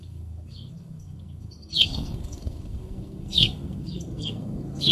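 House sparrows chirping: faint short calls at first, then three loud short chirps about a second and a half apart, with softer chirps between. A low rumble sets in underneath about halfway through.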